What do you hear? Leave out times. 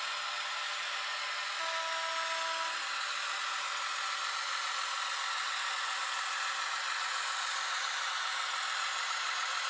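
Sound of a TGK2 'Kaluga' diesel shunting locomotive: a steady hissing engine noise.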